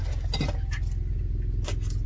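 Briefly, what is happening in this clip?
Bottle of leave-in hair treatment being unsealed and handled: scattered small clicks, crinkles and scrapes of the seal and packaging, over a steady low hum.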